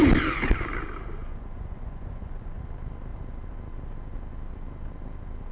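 Small quadcopter drone's propellers buzzing with a wavering pitch, broken by a few sharp knocks; the buzz dies away about a second in, leaving only a low rumble of wind on the drone's own microphone. The knocks and the stopping motors are the sign of the drone hitting branches and coming down in the grass.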